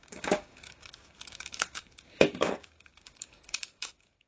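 Voltron toy robot being taken apart by hand: irregular clicks, snaps and clatter of the lion pieces being pulled off and handled, loudest about two and a half seconds in.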